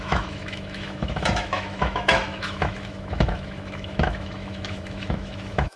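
Silicone spatula stirring leafy greens through thickened broth in a stainless steel frying pan, with irregular knocks and scrapes against the pan over a steady low hum. It cuts off abruptly about five and a half seconds in.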